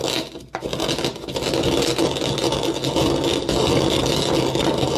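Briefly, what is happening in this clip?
Whole dark-roast coffee beans crushed in a wooden mortar and pestle: a run of separate pounding, crushing strokes.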